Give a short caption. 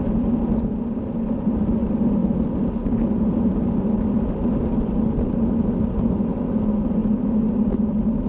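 Steady wind rush over the microphone and tyre hum of a road bicycle racing at speed in a criterium, a continuous low drone without let-up.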